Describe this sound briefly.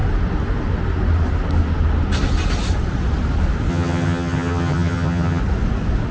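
Street traffic: a steady rumble of passing cars.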